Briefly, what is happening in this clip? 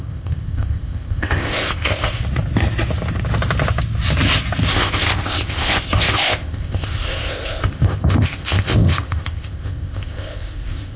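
Steady low rumble of a car heard from inside the cabin.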